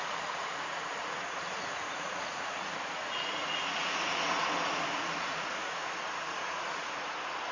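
Outdoor street ambience: a steady wash of noise with a road vehicle passing, growing a little louder around the middle and then easing off.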